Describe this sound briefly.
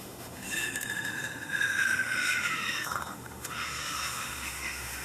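Alcohol fuel squeezed from a small plastic squeeze bottle into a cat-food-can alcohol stove.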